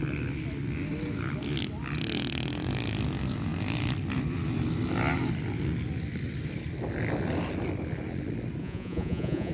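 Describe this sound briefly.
Several motocross dirt bikes' engines revving and easing off as they ride round the track, their pitch rising and falling, over a heavy steady low rumble.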